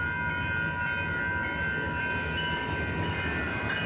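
Amtrak passenger train rumbling past a grade crossing. Several steady high ringing tones hold throughout over the train's low rumble.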